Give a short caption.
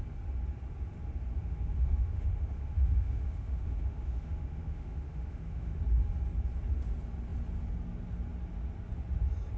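Inside a London double-decker bus on the upper deck: a low, steady rumble of the bus driving, with a faint steady hum over it.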